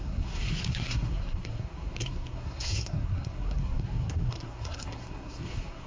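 Metal parts clinking and clicking as propeller hardware is handled and slid off an outboard motor's propshaft, a few sharp clicks spread out, over a low rumble.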